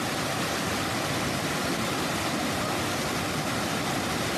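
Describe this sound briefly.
Mountain river rushing over rocks and small rapids, a steady, unbroken rush of water.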